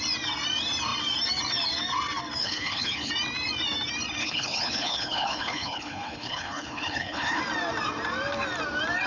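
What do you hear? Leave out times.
A 1963 Geloso G257 reel-to-reel tape recorder running its tape at high speed, the recording on the tape coming through its speaker as a high-pitched, warbling chatter of quickly rising and falling tones over a low steady hum.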